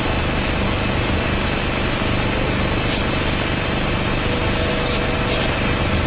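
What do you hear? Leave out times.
Steady low rumble with hiss and a faint hum.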